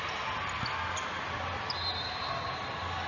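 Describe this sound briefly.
Basketball being dribbled on a hardwood court during a game, with short sharp ticks and brief high squeaks scattered through, over steady crowd noise in a large hall.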